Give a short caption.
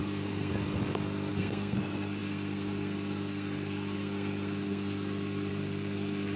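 A low, steady hum made of several held tones, like a mains-powered appliance running, with a few light clicks and taps scattered through it.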